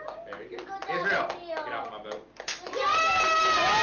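A class of young children clapping and calling out, then, about three seconds in, chanting together in long held notes.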